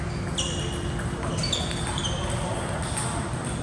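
Sneakers squeaking on an indoor court floor: several short, high squeaks scattered through the moment, over a steady low rumble of the hall.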